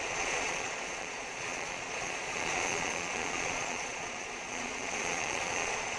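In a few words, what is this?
ambient noise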